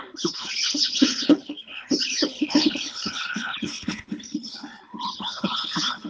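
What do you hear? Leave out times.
Chickens clucking, with small birds chirping.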